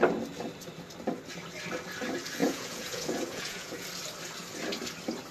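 Silicone spatula stirring dry granulated sugar in a steel pot, irregular gritty scrapes with a few light knocks against the pot; the sugar is heating on a low flame and has not yet melted into caramel.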